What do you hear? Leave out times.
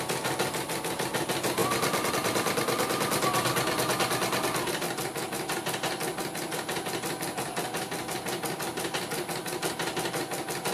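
Portable computerized embroidery machine stitching at speed, a fast run of needle strokes, as it is test-run after a power supply repair.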